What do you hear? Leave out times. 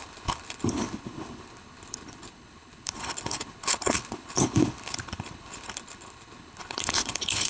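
Pokémon booster pack wrapper crinkling and tearing as it is opened by hand.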